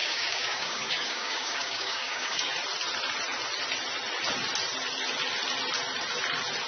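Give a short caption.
Hand-held shower head spraying water into a bathtub.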